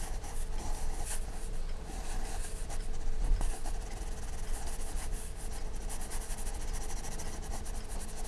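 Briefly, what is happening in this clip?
Graphite pencil scratching across sketch paper in quick, repeated short strokes as it draws and shades. A steady low hum runs underneath.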